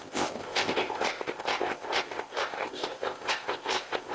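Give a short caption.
Close-miked chewing of a McDonald's bulgogi burger and kimchi, a steady run of wet mouth clicks and smacks.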